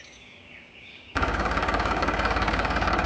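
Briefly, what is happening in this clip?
A few faint bird chirps.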